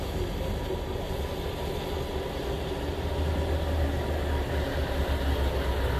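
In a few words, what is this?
traffic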